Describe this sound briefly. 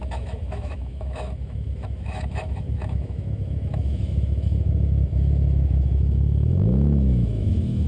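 Car engines running as cars drive by close on a road.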